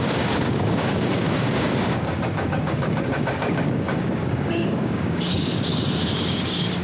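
Gusting wind and rushing river noise give way, about one and a half seconds in, to the steady rumble of a car driving along the mountain road. A high steady tone sounds twice in the second half.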